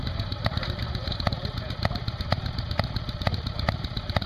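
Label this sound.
engine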